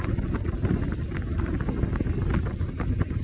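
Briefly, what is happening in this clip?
Wind buffeting the microphone on a motorboat under way at speed, a loud steady rush over the water with constant crackling gusts.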